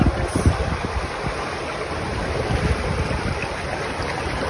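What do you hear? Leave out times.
Shallow rocky stream flowing steadily over stones, with wind rumbling on the microphone.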